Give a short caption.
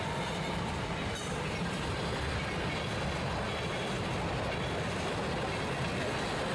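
Mixed freight train rolling past close by: a steady, loud rush of steel wheels on the rails and rattling cars, trailing diesel units giving way to covered hoppers and tank cars.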